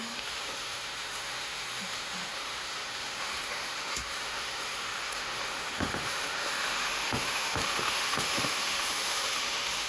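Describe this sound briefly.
Pork chops frying in a pan, the glaze sizzling steadily, with a dozen or so sharp clicks of tongs against the pan as the chops are turned and lifted out.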